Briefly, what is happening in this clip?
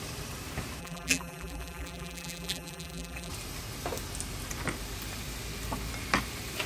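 Fish sizzling steadily in a frying pan on an electric stove burner, with a few scattered light clicks scattered through.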